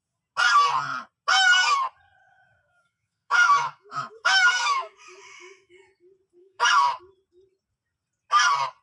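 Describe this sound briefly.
White domestic geese honking.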